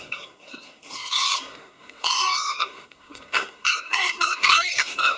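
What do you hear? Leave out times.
Squeaky rubber ball squeaking over and over as a Jack Russell terrier bites and chews it.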